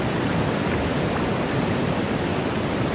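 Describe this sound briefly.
Waterfall: falling water making a steady, even rush with no breaks or changes.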